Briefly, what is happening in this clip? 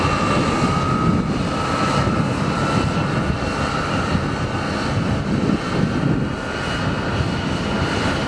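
Boeing 757 jet engine spooling up during engine start.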